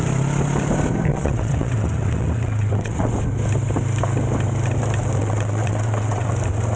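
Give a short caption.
Motorcycle engine running steadily under way on a gravel track, its pitch shifting a few times as the throttle changes.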